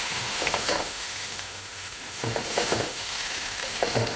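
Curry sauce of base sauce and tomato puree sizzling in a hot wok while a spatula stirs it round, with a few scrapes against the pan. The sauce is being fried hard so that it caramelizes.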